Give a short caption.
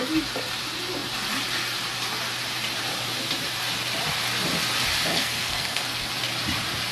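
Chicken pieces frying in hot oil in a metal pan: a steady sizzle.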